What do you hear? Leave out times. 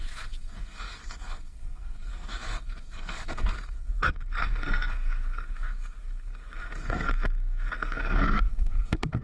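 Snowboard scraping and carving over packed snow at speed, with wind rumbling on the microphone and scattered clicks of the board chattering.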